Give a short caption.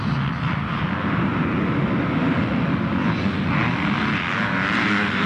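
A pack of motocross dirt bikes at full throttle, several engines running together, their pitch rising and falling as the riders shift and work the throttle through the race start and the first corners.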